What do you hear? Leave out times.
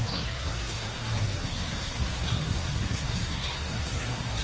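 Steady rain hiss over a low rumble.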